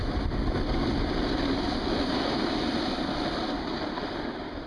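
Wind buffeting the camera microphone: a loud, steady rushing rumble that swells over the first couple of seconds and eases a little toward the end.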